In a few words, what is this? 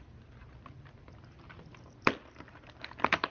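cardboard box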